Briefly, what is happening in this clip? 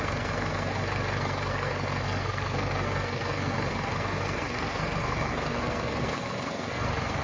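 Landini Globalfarm 100 tractor's diesel engine idling steadily just after being started.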